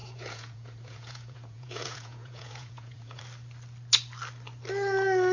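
Crunchy Takis rolled tortilla chips being chewed with the mouth closed, giving soft, irregular crunches. About four and a half seconds in, the loudest sound comes: a person's voice holding one steady, slightly falling note for about a second.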